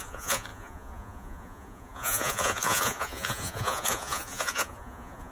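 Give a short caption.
Plastic candy packets crinkling as they are picked up, handled and shuffled about in a cardboard box, in irregular bursts with quieter gaps between.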